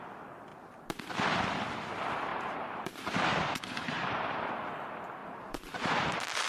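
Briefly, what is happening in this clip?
Piromax PXB3622 'Sharp' 12-shot, 50 mm calibre F3 firework battery firing shot after shot.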